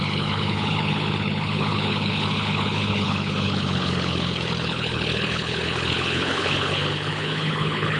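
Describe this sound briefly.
John Deere 5045D tractor's three-cylinder diesel engine running steadily under load as it drives cage wheels through a flooded paddy field.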